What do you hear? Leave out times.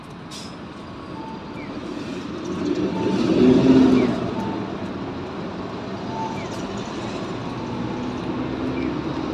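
Road traffic: motor vehicles pass by.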